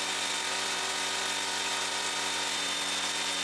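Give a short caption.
A small engine or motor running at a constant speed: a steady hum with a thin high whine over it, unchanging throughout.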